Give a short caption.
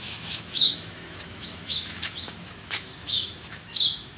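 A small bird chirping outdoors.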